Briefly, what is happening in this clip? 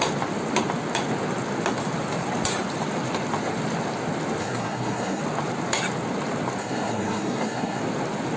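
Chicken with tomatoes and chillies sizzling in a pan on a gas burner while a spoon stirs it.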